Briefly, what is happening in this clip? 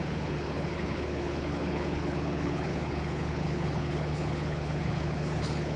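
Diesel passenger train idling at a station stop: a steady drone with a low hum held on a few fixed pitches.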